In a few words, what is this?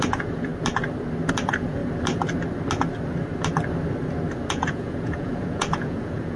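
push button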